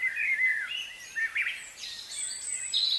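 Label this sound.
birds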